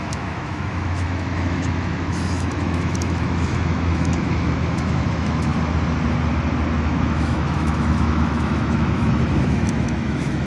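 Steady rumble and hiss of road traffic crossing a bridge, growing a little louder about half a second in.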